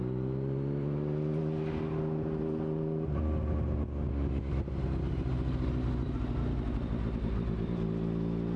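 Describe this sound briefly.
2019 Yamaha MT-09's inline three-cylinder engine through an unbaffled Akrapovic carbon full-system exhaust (no dB killer), accelerating through the gears. The pitch climbs in several pulls, each cut off by a sudden drop at an upshift, with steadier stretches at lower revs between.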